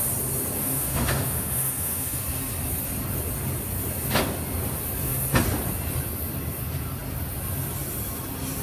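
Freight train of enclosed autorack cars rolling past close by: a steady rumble of steel wheels on rail, broken by three sharp clanks, the last and loudest about five seconds in.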